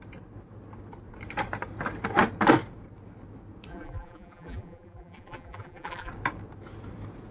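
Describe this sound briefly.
Hands opening a clear plastic blister pack with a cardboard backing card. Plastic rustles and crinkles throughout.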